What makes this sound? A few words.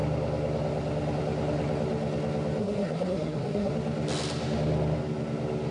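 car engine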